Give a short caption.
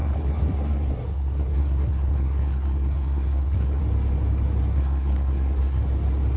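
Semi-truck's engine and road noise heard inside the cab while driving on the highway.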